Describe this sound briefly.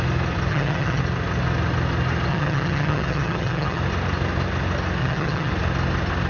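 Land Rover engines running steadily through a recovery of a stuck Land Rover Discovery.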